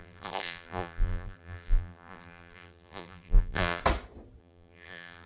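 A plastic water bottle tossed in a flip trick and hitting down: scattered light knocks and thumps, then a cluster of sharp, loud hits about three and a half seconds in. Footsteps on the floor.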